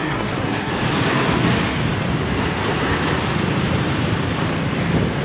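Heavy road traffic passing close by: a container truck's diesel engine and motorcycles, a loud, steady rumble.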